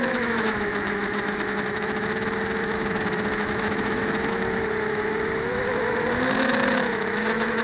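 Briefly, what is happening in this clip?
FPV quadcopter's brushless motors and propellers buzzing, heard through the onboard camera, with the pitch stepping up and down as the throttle changes.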